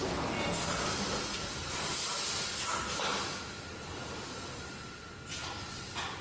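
BRC wire-mesh welding machine running: a steady mechanical hum with loud noisy surges about every one to two seconds, at uneven intervals.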